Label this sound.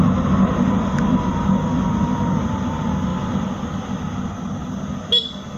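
motorcycle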